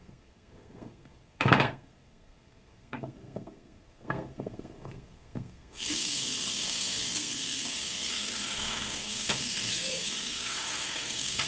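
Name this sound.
water tap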